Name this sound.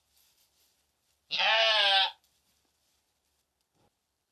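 sheep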